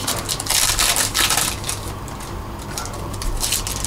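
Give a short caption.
Foil trading-card pack wrappers being torn open and crinkled by hand.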